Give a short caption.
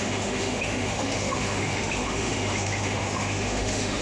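Steady water trickling and bubbling in an aquarium, with a low steady hum and faint scattered ticks.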